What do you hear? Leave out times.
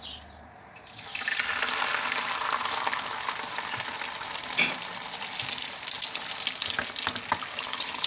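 Cooking oil heating in a nonstick frying pan, with scattered small pops and crackles.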